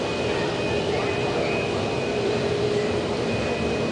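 Vertical wind tunnel for indoor skydiving running: a steady rush of air from its big fans, with a constant hum and a high tone on top.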